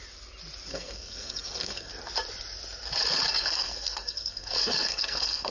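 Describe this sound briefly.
Dry wheat stalks crunching and rustling in several bursts, with scattered crackles.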